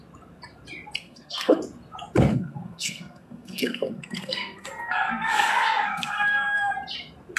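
Close-up chewing and mouth clicks while eating sliced cucumber, with a sharp thump about two seconds in. A rooster crows once in the background for about two seconds, starting about four and a half seconds in.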